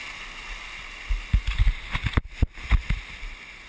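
Shallow surf washing and hissing close to the microphone, then a run of low thumps and knocks from about a second in to three seconds in.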